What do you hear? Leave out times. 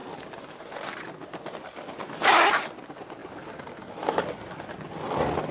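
Skateboard wheels rolling over stone paving, with sharp clacks of the board and a loud board impact, in two similar runs with a short quiet gap between them. These are hardflip attempts that were not kept.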